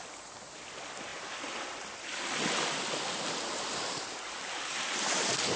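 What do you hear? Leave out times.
Sea waves breaking on a shore.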